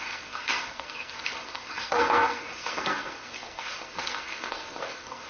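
Sheltie puppies play-wrestling on foam floor mats: soft scattered rustles and light taps, with one short, louder sound about one and a half seconds in.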